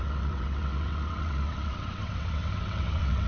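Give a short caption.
Triumph Speed Triple 1050's three-cylinder engine idling steadily.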